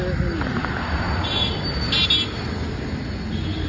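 Road traffic on a wet city street: a steady rumble of passing car and motorbike engines and tyres. A tone falls in pitch just under a second in, and two short high-pitched sounds come about a second and a half and two seconds in.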